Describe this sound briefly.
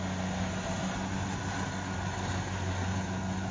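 Rice combine harvester running steadily as it cuts the paddy, its diesel engine a continuous low hum.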